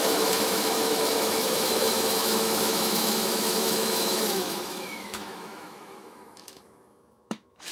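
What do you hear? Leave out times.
Vacuum cleaner running steadily as its hose wand sucks aquarium gravel out of a shag rug.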